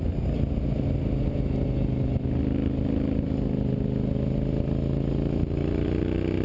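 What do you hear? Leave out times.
Honda Varadero 1000's carburetted V-twin engine pulling the motorcycle along a winding road, its pitch climbing under throttle and dropping back again and again as the rider accelerates out of bends and eases off.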